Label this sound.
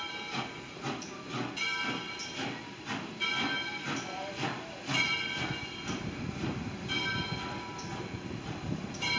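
locomotive bell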